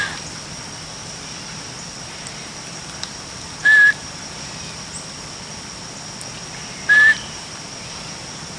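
Three short, high whistled notes, a few seconds apart. The first slides down in pitch and the other two hold one pitch, over a faint steady high hiss.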